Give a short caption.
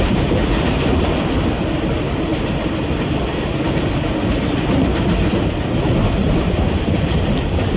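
R62A subway car in motion, a loud steady rumble of wheels on rail heard from inside the car.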